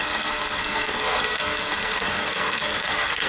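Small screwdriver driving screws into the truck's threaded frame: faint scraping and light clicks of tool and screw, with a couple of sharper ticks.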